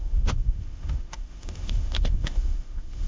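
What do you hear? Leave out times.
Wind rumbling on the microphone, with scattered rustles and sharp clicks from movement through dry grass.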